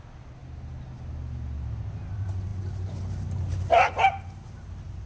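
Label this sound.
dog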